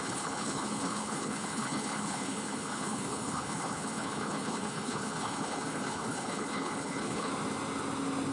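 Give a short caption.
Case IH 9230 Axial-Flow combine harvester cutting oilseed rape: a steady drone of diesel engine and threshing machinery with a thin high whine, slowly getting louder as the machine comes closer.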